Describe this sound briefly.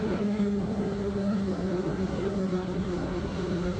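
Vintage Moscow Metro retro train pulling into a station and slowing, a whine falling steadily in pitch over wheel and rail noise as it brakes.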